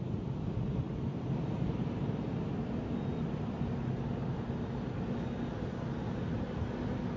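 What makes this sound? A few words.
traffic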